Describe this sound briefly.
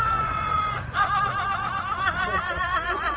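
A woman's high-pitched laughter: a few short giggles.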